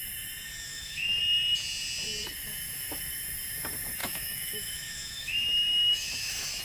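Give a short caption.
Steady high-pitched drone of rainforest insects.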